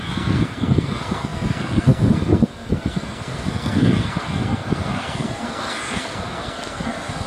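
Southern Railway S15 class 4-6-0 steam locomotive No. 847 pulling away, with heavy low exhaust beats over the hiss of steam from its open cylinder drain cocks. The low chuffing eases about two and a half seconds in while the hiss carries on.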